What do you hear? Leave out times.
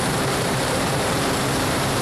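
Webra Speed 55 two-stroke glow engine on nitro fuel, swinging a 13x4 APC propeller, running loud and steady at flying power, heard up close from a camera mounted on the model plane. Its pitch shifts slightly a few times as the plane manoeuvres.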